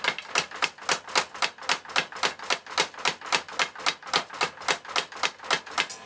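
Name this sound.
power hammer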